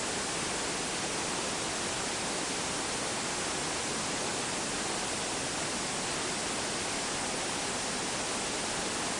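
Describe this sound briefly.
Whitewater pouring over a bedrock waterfall drop: a loud, steady rush of water that does not change.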